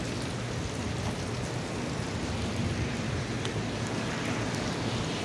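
Steady rain falling on pavement and a wet street, an even hiss with occasional sharper ticks of single drops close by.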